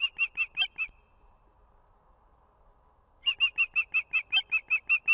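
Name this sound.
osprey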